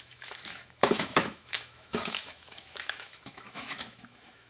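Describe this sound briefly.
Plastic parts bags crinkling and rustling as they are handled and lifted out of a cardboard box.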